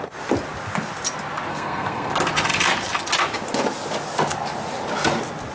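A few footsteps, then keys jangling and clicking for about a second, followed by a couple of single sharp clicks, as of a key in a door lock.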